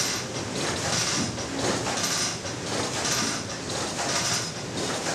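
Water-powered sawmill machinery running, a steady mechanical rattle and rumble that swells in a regular beat about once a second.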